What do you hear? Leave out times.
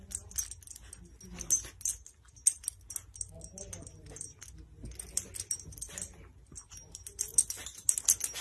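A dog's collar tags jingling and blankets rustling as the dog noses and paws at the bedding.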